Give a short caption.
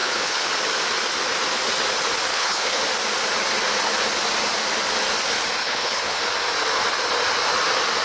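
O-gauge model train running on three-rail track: a steady, even rushing whir with no rhythm or change in level.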